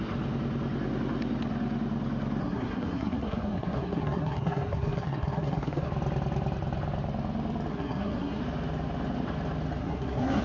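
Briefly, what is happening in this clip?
2000 Harley-Davidson Electra Glide Ultra Classic's V-twin, running through a 2-into-1 Vance & Hines exhaust, idling steadily just after a start.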